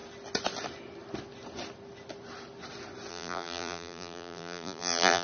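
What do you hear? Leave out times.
Plastic mail packaging being handled and torn open by hand, crinkling in scattered rustles and sharp crackles.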